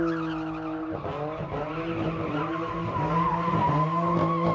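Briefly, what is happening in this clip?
A car engine revving hard, rising and falling over and over, while its tires squeal and skid as the car spins donuts.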